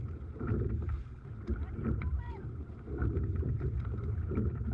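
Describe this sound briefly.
A crew rowing a boat at a steady race rhythm.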